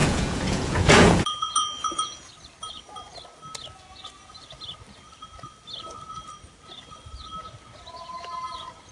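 Two loud thumps about a second apart in a calf shed. Then faint outdoor background: short high chirps repeating over a thin steady tone, and a faint wavering call near the end.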